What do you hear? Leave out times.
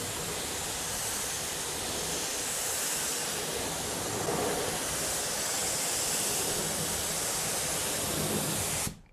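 Pressure PPIG001 HVLP gravity-feed spray gun with a 1.3 mm nozzle, spraying paint through a narrowed fan for fine detail.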